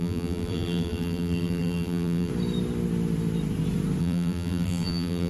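Benelli 600i's inline-four engine running at a steady low rev through an aftermarket IXIL exhaust, its note holding nearly level with only slight rises and falls.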